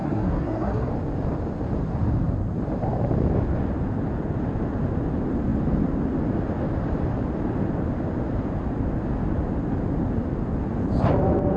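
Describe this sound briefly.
Airflow buffeting the microphone of a camera on a flying paraglider, a steady low rumble throughout.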